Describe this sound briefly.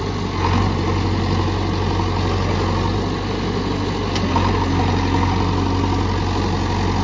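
JCB 3DX Xtra backhoe loader's diesel engine running steadily as the machine works through deep mud.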